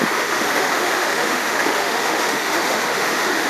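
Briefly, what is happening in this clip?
Heavy rain pouring down in a steady, even hiss: a downpour.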